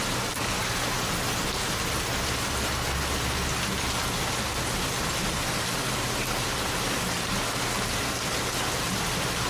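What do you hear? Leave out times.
Gentle rain falling steadily on a wet paved path, drops pattering and splashing into shallow puddles.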